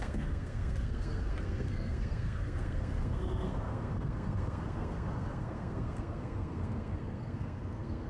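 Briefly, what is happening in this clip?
Road traffic at a busy city intersection.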